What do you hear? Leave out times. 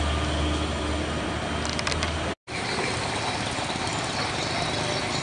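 Loaded diesel log trucks running past on a rough dirt road, the engines rumbling deep and the timber-laden bodies rattling and clanking.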